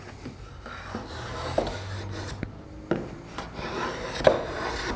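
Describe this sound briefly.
Lie-Nielsen rabbet block plane cutting shavings from the edge of a wooden board by hand. First come sharp knocks and short strokes.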